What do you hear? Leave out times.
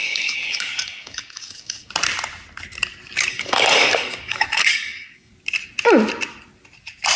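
Small plastic toy boxes being handled and set down on a wooden floor: irregular clicks, taps and short rustles.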